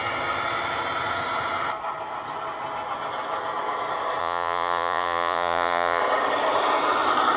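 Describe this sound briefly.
Model locomotive's DCC sound decoder playing the sound of Falcon's Maybach diesel engine through two Megabass speakers.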